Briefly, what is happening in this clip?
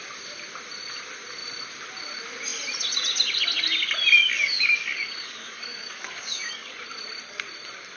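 Forest night ambience.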